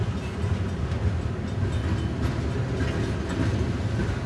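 Freight train cars, a tank car and covered hoppers, rolling past through a grade crossing: a steady rumble of steel wheels on rail with faint irregular clicks.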